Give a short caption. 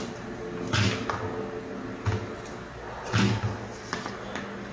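Small hand tools being picked up, moved and set down on a workbench: a few scattered clicks and light knocks.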